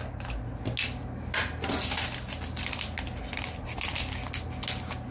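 Small plastic bag of diamond-painting drills being handled and crinkled. Two sharper clicks come about half a second in, then a run of light, quick crackles and ticks.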